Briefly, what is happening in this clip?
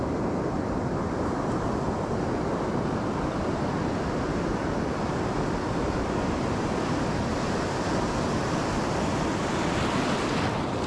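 Ocean surf washing on a beach, with wind buffeting the microphone.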